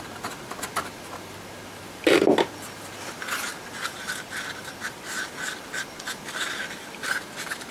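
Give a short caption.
A wooden stir stick is scraping and stirring round a cup of epoxy as fumed-silica thickener (Cab-O-Sil) is worked in, in quick repeated strokes.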